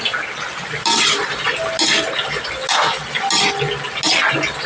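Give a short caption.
Metal spatula scraping and knocking against a metal wok as cabbage and vegetables are stir-fried.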